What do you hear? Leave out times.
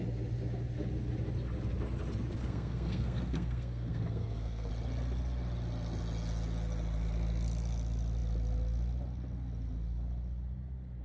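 Clark Bobcat 630 skid-steer loader's engine running steadily.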